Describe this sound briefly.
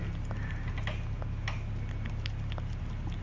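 Baby squirrel nibbling avocado held in fingers: many small, irregular clicks of chewing.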